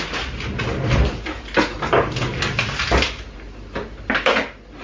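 Kitchen handling sounds: a plastic flour bag rustling and crinkling as it is handled over a mixing bowl, with several sharp knocks against the counter, the loudest about four and a half seconds in.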